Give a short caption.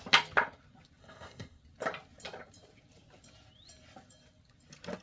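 Scattered sharp knocks and clatters of hard objects being handled.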